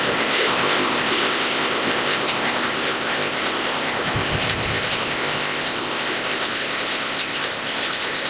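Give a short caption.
Heavy tropical rain pouring down, a loud steady hiss.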